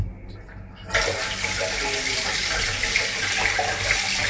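Kitchen tap turned on about a second in, then water running steadily into a stainless steel sink and splashing over a crab being rinsed by hand.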